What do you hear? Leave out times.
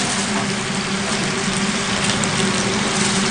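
Steady low hum of commercial cooking equipment.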